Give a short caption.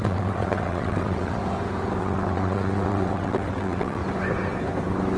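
A steady low hum under outdoor background noise, with a few faint clicks.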